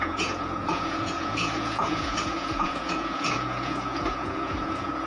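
A cooking utensil clinking and scraping against a stainless steel wok while chopped onion is stirred in oil: about seven sharp taps in the first three and a half seconds, fewer after, over a steady hum.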